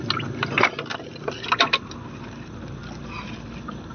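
Scattered sharp clicks and knocks of fishing rods, reels and tackle being handled against the planks of a small wooden boat, the loudest a little under one and a half seconds in, over a low steady background.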